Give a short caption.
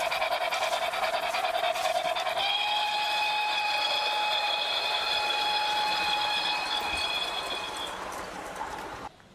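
O gauge model steam locomotive and coaches running along garden track: a steady high whine with rapid clicking from wheels over the rails.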